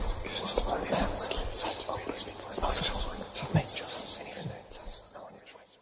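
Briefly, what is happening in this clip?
Eerie whispering, a string of short hissing whispered syllables with no clear words.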